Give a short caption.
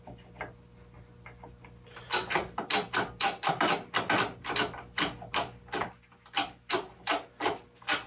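A run of sharp mechanical clicks from a hydraulic bottle jack being pumped by hand to raise its ram under a wooden shear-test fixture.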